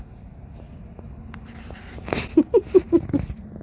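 Night insects calling with a steady high-pitched note throughout. Midway through comes a quick run of five or six short, loud vocal sounds.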